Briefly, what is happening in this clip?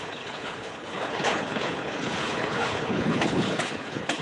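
Double-stack intermodal container cars of a slow freight train rolling past, steel wheels clacking steadily over the rail joints.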